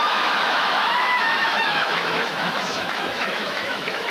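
Studio audience laughing: a big laugh breaks out all at once and carries on, easing a little near the end.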